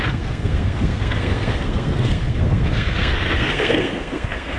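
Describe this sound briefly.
Wind rumbling steadily on the action camera's microphone while a snowboard slides down packed snow.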